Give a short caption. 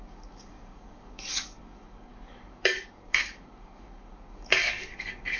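Metal palette knife scraping through whipped cream and against an aluminium cake turntable.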